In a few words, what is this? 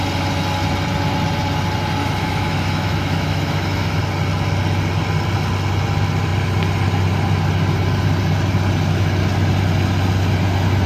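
excavator engine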